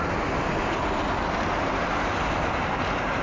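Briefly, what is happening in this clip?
Steady rumble of road traffic on the suspension bridge overhead, an even noise with no distinct events.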